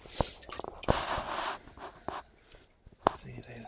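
Tank water splashing and dripping as hands lift a short-necked turtle out, with a hissing splash about a second in and a few sharp knocks, the loudest a little after three seconds.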